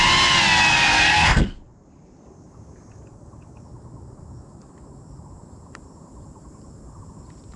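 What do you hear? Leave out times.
Cinelog 35 FPV drone's motors whining, the pitch wavering up and down with throttle, heard close from the drone itself.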